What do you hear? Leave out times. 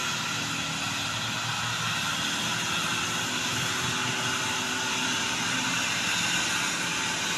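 Tadano truck crane's diesel engine running as the crane drives along, with a loud high whistling hiss that makes it sound like an aircraft.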